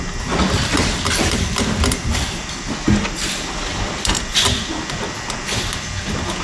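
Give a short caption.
Scattered light clicks and knocks of hands working on small hardware, such as a switch box, cover and screws.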